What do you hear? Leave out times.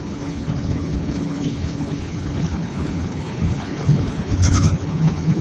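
Inside a ZiU-682G trolleybus under way: a steady rumble of running and road noise.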